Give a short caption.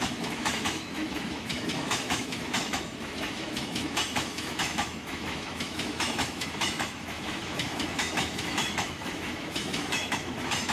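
Freight train wagons rolling past.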